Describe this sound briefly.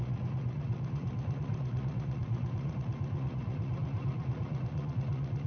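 Royal Enfield BS4 single-cylinder engine idling, with an even, rapid tik-tik ticking. The ticking is easily taken for tappet noise, but it comes from the charcoal canister of the evaporative emission system.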